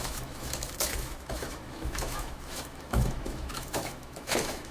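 Cardboard trading-card hobby boxes being handled and opened by hand: light rustling, scraping and clicking of cardboard and wrapper, with two sharper knocks about two and a half and four seconds in.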